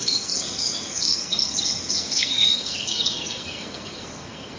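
Small birds chirping in quick, overlapping high calls, busiest for the first three seconds or so and thinning out near the end, over faint background noise.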